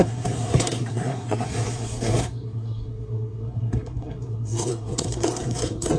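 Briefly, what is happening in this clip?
Handling noise from a new five-string banjo: scattered clicks, taps and rubbing as the instrument is handled and its strings and tuning pegs are worked by hand.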